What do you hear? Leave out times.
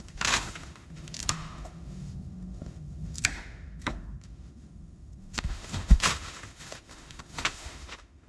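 Dry dead branches knocking and cracking as sticks are dropped onto a pile.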